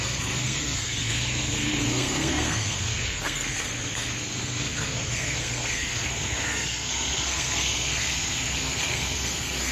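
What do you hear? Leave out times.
Crickets chirring steadily as an even high-pitched background over a low rumble.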